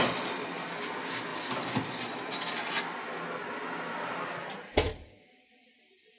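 A wooden peel scraping and rustling over a baking stone as baked bread rolls are lifted off it, then the oven door shutting with a single knock about five seconds in.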